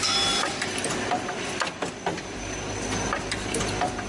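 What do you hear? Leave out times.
Automatic clip assembly machine running.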